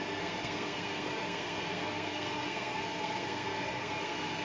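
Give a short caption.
Metal lathe running under power, geared for single-point thread cutting: a steady mechanical hum with several even whining tones.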